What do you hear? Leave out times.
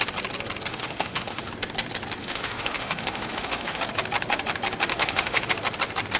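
Wire balloon whisk beating egg whites by hand in a bowl.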